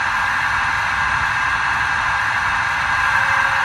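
Small electric motor of a Roco EDK 750 model railway crane whirring steadily as its jib is raised.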